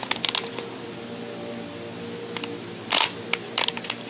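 Plastic Rubik's Cube being turned by hand: quick clicks and clacks as its layers rotate, in a burst at the start and again about three seconds in, with a quiet stretch between.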